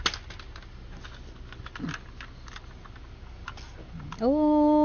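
Light plastic clicks and taps of a small toy car being handled as its door is worked at. About four and a half seconds in, a long held voice note starts, rising at first and then level.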